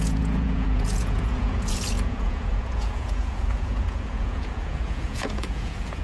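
Rice-washing water poured from a plastic container onto the soil of a planter, splashing and dripping. Two sharp knocks come about five seconds in.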